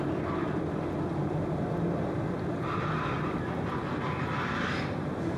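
Steady low drone of a marine engine running. A hiss rises over it between about 3 and 5 seconds in.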